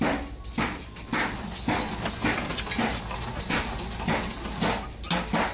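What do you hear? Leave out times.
Thin sheet metal clanking and rattling irregularly as it is handled and passed through a manual three-roll bending machine to form an insulation jacket.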